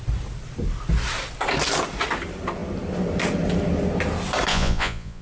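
Interior house door being handled and opened: a series of knob, latch and door clicks and knocks, loudest about one and a half seconds in and again about four and a half seconds in.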